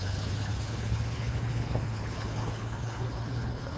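Steady low hum of a motor vehicle running close by, over city traffic noise. There is a single short click about halfway through.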